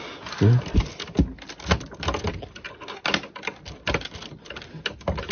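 LEGO bricks and plates being handled, a quick run of light, irregular plastic clicks and taps.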